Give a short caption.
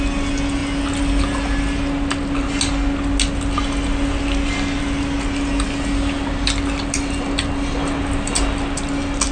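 Close-up eating sounds: fingers mixing rice and chicken curry on a steel plate, with small wet clicks and smacks of chewing, over a steady low hum.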